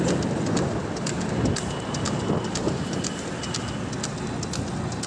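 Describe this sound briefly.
Steady road noise from moving at speed behind a buffalo-drawn cart on asphalt, its wheels rolling and wind buffeting the microphone, with many small crackling clicks.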